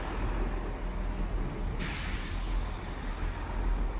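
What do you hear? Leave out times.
Class 166 Networker Turbo diesel multiple unit pulling into the platform: underfloor diesel engines running and wheels rumbling on the rails as it slows.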